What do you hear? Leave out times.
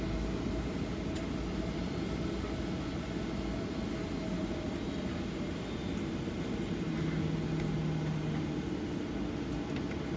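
Boeing 737-800 cabin noise heard from a window seat over the wing: the CFM56-7B jet engines' steady low rumble and hum while the aircraft taxis.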